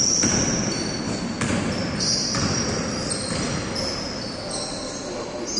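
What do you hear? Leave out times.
Basketball game on a hard court.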